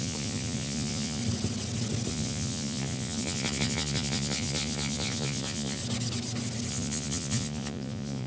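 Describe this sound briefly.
A Chalk Couture eraser scrubbed hard back and forth across a painted chalkboard sign, working at ghosting left by a high-pigment design.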